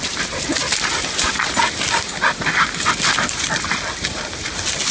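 A dog panting, with irregular crackles of dry leaf litter being walked on.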